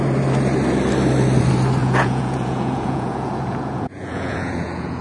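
Road traffic: a motor vehicle's steady engine hum with tyre and road noise. About three and a half seconds in it cuts off abruptly, and quieter traffic noise follows.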